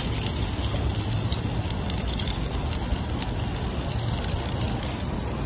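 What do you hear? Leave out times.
Meat and shrimp sizzling and crackling on a grill over charcoal, an even hiss with fine pops and a low rumble underneath.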